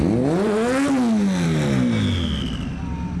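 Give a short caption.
Drag-race car engines revving hard, over and over.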